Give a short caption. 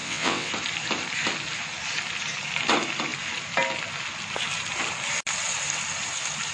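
Minced meat frying in hot oil with onions in a metal pot, a steady sizzle, stirred with a wooden spoon that scrapes and knocks against the pot several times.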